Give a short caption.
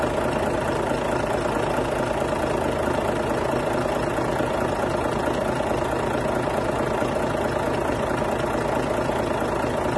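Volvo FH 500 truck's 13-litre straight-six diesel engine idling steadily, heard up close at the engine bay behind the cab.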